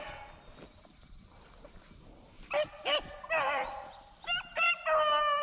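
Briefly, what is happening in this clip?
Rabbit hounds barking on a rabbit's track, in bursts of several quick barks with pauses between. They are giving tongue because they have the scent and are running the rabbit.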